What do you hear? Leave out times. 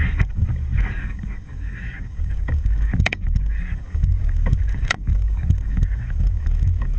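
Steady low rumble of a small outboard-powered fishing boat with wind on the microphone, broken by scattered sharp clicks and knocks, a few of them louder.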